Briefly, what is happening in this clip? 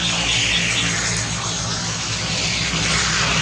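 A steady, low engine drone.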